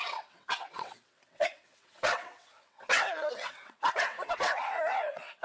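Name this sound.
dog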